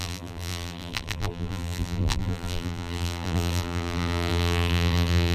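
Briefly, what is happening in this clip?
Metal scraper scraping across a flat iron tawa as chickpea curry is pushed off into a steel bowl, with a few sharp metal clinks.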